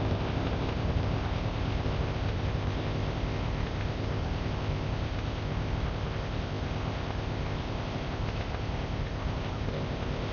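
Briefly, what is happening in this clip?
Luscombe light airplane in flight, heard from a wing-mounted camera: a steady rush of wind over the microphone with a low engine and propeller drone beneath it.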